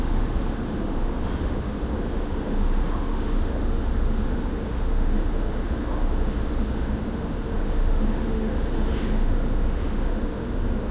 Muhlenberg College Hillel, West Chew Street, Allentown, PA, USA - Dining Hall Closing
The sound of the dining hall being cleaned caught my attention while walking by minutes after its closing. There is a lot of metalic clanking and the sound of the vacuum is a constant, almost soothing sound.